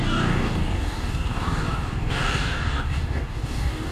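Zontes 350E scooter's single-cylinder engine running at low speed in slow traffic, a steady low rumble that swells slightly as it picks up speed early on.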